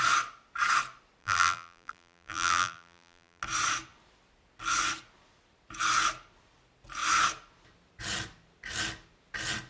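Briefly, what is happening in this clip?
Abrasive block rubbed by hand in back-and-forth strokes against a brass Zippo lighter case held in a vise.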